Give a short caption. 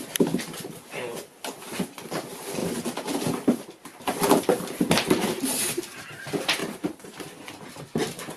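Two Scottish Terrier puppies play-fighting on a cardboard box. Puppy whines and small yaps come mixed with claws scrabbling and cardboard rustling, in irregular bursts.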